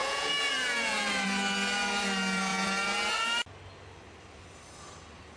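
Electric hand planer whining as it shaves an ironwood slab, its pitch sagging as the blades bite and picking back up. The whine cuts off abruptly about three seconds in, leaving a faint low hum.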